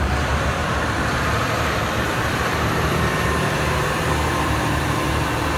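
Caterpillar 323 hydraulic excavator's diesel engine running steadily.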